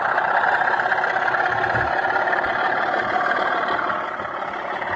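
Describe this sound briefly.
Diesel engine sound from a model locomotive's DCC sound decoder, running steadily through its small loudspeaker.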